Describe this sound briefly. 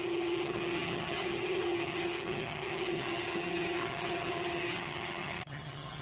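Engine of a JCB earthmover running steadily, its pitch wavering up and down slightly as it works. The sound changes abruptly a few times.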